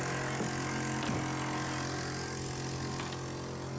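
A small engine running steadily at idle with an even hum, with two knocks from the camera being handled, about half a second and a second and a quarter in.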